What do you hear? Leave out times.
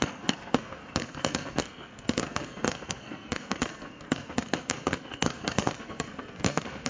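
Fireworks display.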